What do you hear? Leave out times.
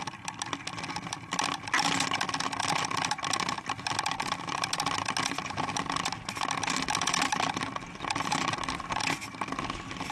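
Mountain bike rolling along pavement: steady tyre and wind noise with constant rattling and clinking from the bike, its springer dog attachment and the harness clips.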